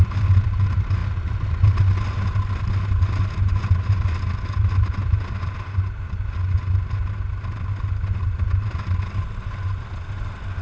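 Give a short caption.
Harley-Davidson FLHT touring motorcycle's V-twin engine running at highway cruising speed, with a steady low rumble mixed with road and wind noise.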